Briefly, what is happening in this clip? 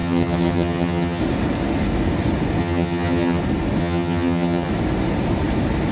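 Steady roar inside an Airbus A320-232 cabin on final approach, with the IAE V2500 turbofan engine and rushing airflow heard from a window seat beside the engine.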